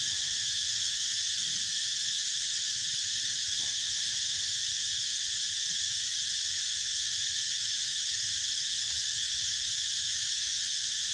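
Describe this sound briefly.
Steady, high-pitched insect chorus that drones on without a break.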